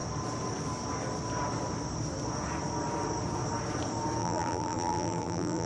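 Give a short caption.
Steady high-pitched insect chorus, crickets chirring without a break, with faint hoofbeats of a cantering horse on turf.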